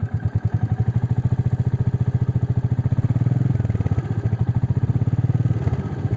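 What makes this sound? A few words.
motorcycle engine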